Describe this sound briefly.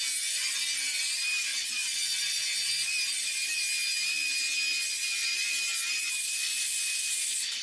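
Ryobi angle grinder with a grinding wheel, not a cutting disc, grinding through the metal of a cheese grater: a steady high whine over a harsh grinding hiss.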